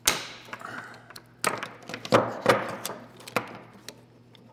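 Sharp plastic knocks and clicks from handling a gooseneck work lamp's clamp against a wooden workbench: about five separate hits, the loudest a little past halfway.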